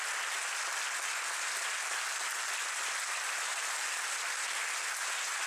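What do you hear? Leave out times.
A large standing audience applauding, dense and steady clapping that keeps an even level throughout.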